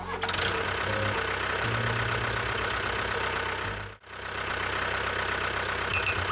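Tractor engine running steadily, cut off for a moment about four seconds in and then resuming.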